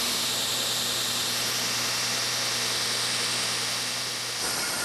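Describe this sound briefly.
A 2x72 belt grinder running, its motor humming steadily under the hiss of the belt.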